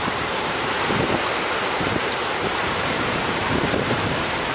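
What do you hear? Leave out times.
Haboob (desert dust storm) wind blowing hard.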